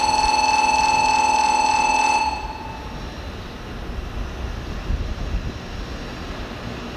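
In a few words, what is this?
beep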